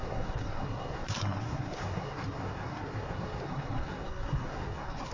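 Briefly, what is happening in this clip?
Gusting low rumble of wind buffeting the microphone.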